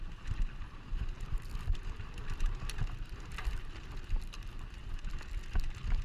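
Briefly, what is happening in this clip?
Mountain bike ridden fast over a dirt track: steady tyre noise on the loose surface, with many irregular knocks and rattles from the bike as it hits bumps.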